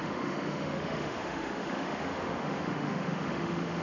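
Steady background rumble and hiss, with no distinct single sounds.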